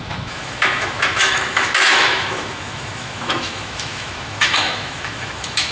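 Scattered metallic clanks and knocks of a steel axle, sprocket and hardware being handled and fitted to a go-kart frame, with a louder scraping clatter about one and a half seconds in, over a steady low shop hum.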